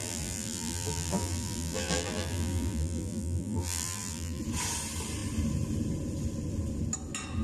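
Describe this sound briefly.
Hot oily broth in a stainless steel pot sizzling as soaked rice is poured in.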